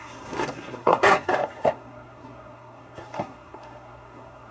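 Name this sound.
whistling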